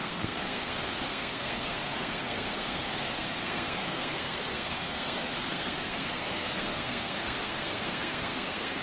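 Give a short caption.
Waterfall rushing steadily, water cascading over rock in an even, bright hiss, recorded on a phone's microphone.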